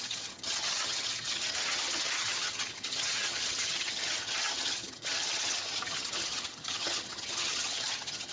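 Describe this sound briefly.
Clear plastic packaging bag crinkling and rustling in uneven spurts as it is handled and worked open.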